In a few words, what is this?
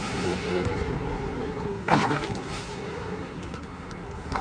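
shovel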